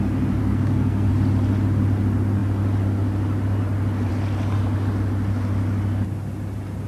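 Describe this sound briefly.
Steady low drone of boat engines on the water.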